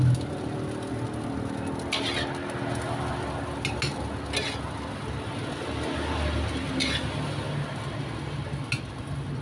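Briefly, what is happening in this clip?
Metal spatula scraping and clinking against a wok and ceramic plates as fried rice is dished out, in scattered irregular taps over a steady low rumble.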